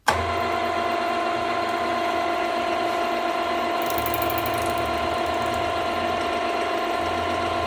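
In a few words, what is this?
drill press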